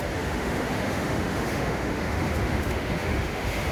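Steady noise of sea waves breaking on the shore, mixed with wind rumbling on the microphone.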